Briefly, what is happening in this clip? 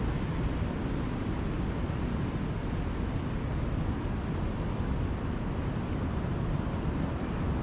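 Ocean surf breaking in stormy weather: a steady rush of wash with wind rumbling on the microphone, swelling a little now and then.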